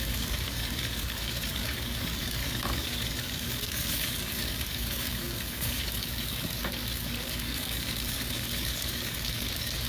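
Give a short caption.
Food sizzling on a grill, a steady hiss with a few light clicks scattered through it.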